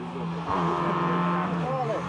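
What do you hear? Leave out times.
Lada 2105 rally car's engine revving hard, its pitch climbing and falling through gear changes and corners. The sound breaks off and restarts a few times.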